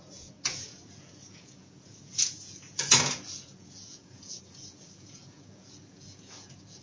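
Glossy gift ribbon being handled and folded: a few short crackles and rustles, the loudest about three seconds in, over a steady background hiss.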